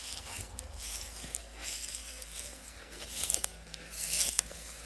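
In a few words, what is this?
footsteps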